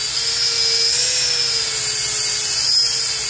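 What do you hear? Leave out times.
Small handheld disc sander with a yellow sanding pad running on a pine slab, a high continuous whine that starts abruptly.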